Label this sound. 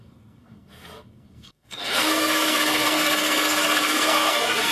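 drill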